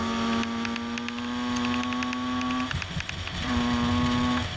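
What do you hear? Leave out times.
Two-stroke motocross bike engines, a Honda CR250 and a Yamaha YZ125, running at riding speed.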